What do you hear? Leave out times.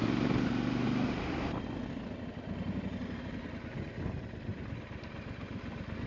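Motorcycle engine running as the bike rides a dirt road, its pitch stepping down a few times.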